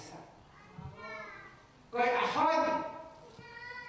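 Speech only: high-pitched voices talking in short phrases in a large hall, quieter in the first two seconds and loudest just after, ending on one drawn-out syllable.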